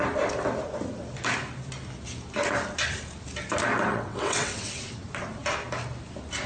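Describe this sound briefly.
A dog collar's fabric strap being handled and slid through its plastic buckle.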